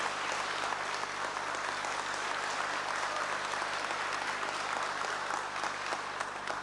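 Audience applauding, a dense, steady clapping that dies away near the end.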